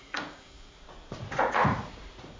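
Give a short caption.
Thin wooden guitar side strips and slats being handled and laid onto a wooden side-bending form.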